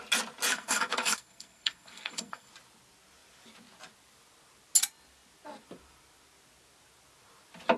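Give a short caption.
Hand ratchet working loose small imperial bolts on sheet-metal fixings.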